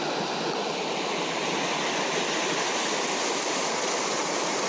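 River water rushing steadily, an even hiss of flowing water with no other sound standing out.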